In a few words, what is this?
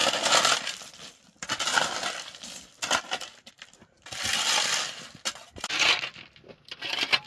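stonework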